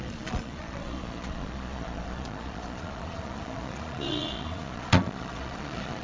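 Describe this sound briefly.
Steady low rumble of a gas wok burner and the street around it.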